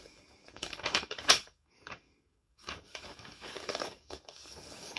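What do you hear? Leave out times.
Paper record inner sleeve rustling and crinkling in the hands as a vinyl LP is slid out of it, in several irregular bursts.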